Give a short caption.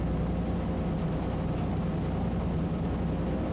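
Steady low mechanical drone of a party fishing boat's onboard machinery, with a constant hiss of wind and water over it.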